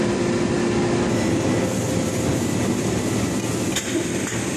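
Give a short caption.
Machinery of a running short-cycle melamine laminating press line.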